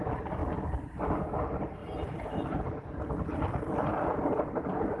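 Wind rumbling over the microphone of a moving motorcycle, with the engine running underneath as a faint steady hum.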